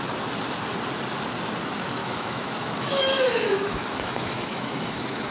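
Dal mash simmering in oil in a pan, a steady bubbling sizzle. A little past halfway a cat meows once, a single call that falls in pitch.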